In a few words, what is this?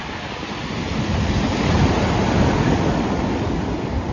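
ocean waves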